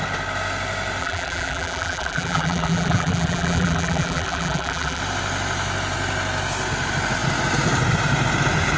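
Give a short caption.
Diesel engine of a New Holland farm tractor running steadily as it plows snow with a front blade.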